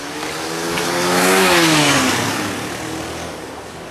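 A motorcycle passing close by: its engine note swells to its loudest just under two seconds in, then drops sharply in pitch and fades as it goes away.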